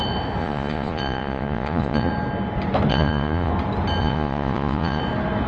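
CN freight train rolling past: a steady rumble of wheels on rails with scattered clicks from the rail joints, and a high ringing that comes and goes every half second or so.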